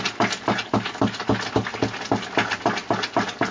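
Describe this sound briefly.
Nettle leaves sizzling in a metal pan over a wood fire.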